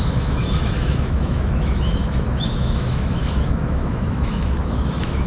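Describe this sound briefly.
Birds chirping in short high calls over a steady low rumble.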